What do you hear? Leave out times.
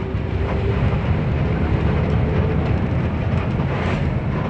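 Intercity bus engine running steadily under way, heard from inside the cabin as a continuous low rumble.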